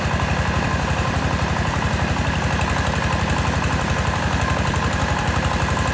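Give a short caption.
Mobile rice mill running steadily while milling rice: its engine and milling machinery make a loud, continuous mechanical sound with a fast, even beat.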